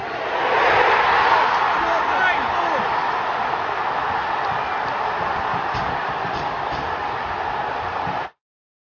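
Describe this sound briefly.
Football stadium crowd roaring as a late goal goes in.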